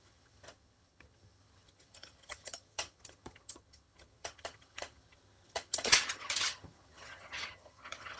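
Thin clear plastic protective sheet being peeled off a laptop's screen: a run of quick crackling ticks, then louder crinkling rustles in the last few seconds.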